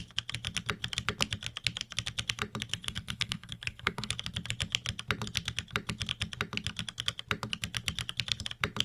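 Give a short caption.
Continuous fast typing on a NEO80 mechanical keyboard built with a carbon-fibre plate, sandwich mount and no foam, fitted with lubed Cherry MX Black linear switches and GMK keycaps: a dense, even stream of key strikes.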